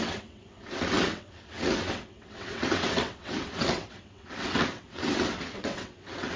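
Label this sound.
balance disc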